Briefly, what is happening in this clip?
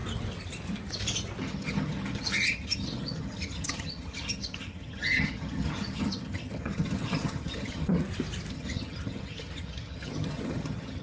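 Budgerigars bathing in a shallow water dish: wings flapping and water splashing, with a few short chirps now and then.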